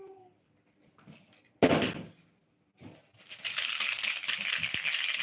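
A sharp knock about two seconds in, then from about three and a half seconds a steady rattling clatter of small hard objects being handled.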